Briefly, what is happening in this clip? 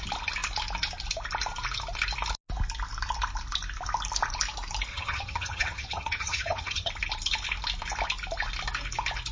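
Water splashing steadily down a small rocky cascade, a continuous bright spattering rush.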